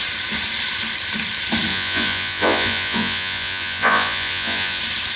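Chicken pieces sizzling faintly in a nonstick frying pan while a wooden spatula stirs them, scraping the pan, with two sharper knocks about two and a half and four seconds in. The yogurt coating is cooking dry in the ghee.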